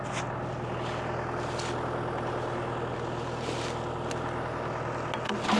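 An engine idling steadily with an even low hum, with a few light knocks near the end.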